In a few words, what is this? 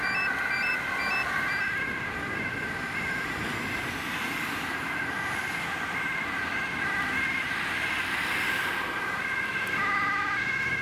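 ambulance siren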